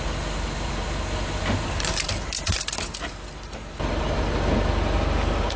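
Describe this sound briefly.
A car tyre rolling slowly over and crushing piles of objects, heard in several short takes: water beads squishing and popping, plastic slime tubs crackling as they give way, and hard plastic toy pieces cracking and snapping.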